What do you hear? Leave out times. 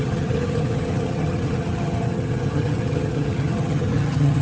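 Caterpillar 345B L Series II excavator's diesel engine running steadily under working load while it digs and swings, with a high whine that sags and recovers several times.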